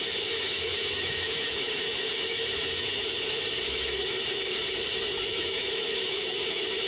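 Steady hiss of a pot of soup at a rolling boil under its glass lid on a gas hob, with the burner flame running beneath it.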